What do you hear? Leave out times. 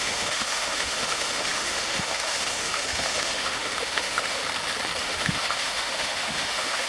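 Water of a shallow stream running and splashing over a small drop, steady throughout.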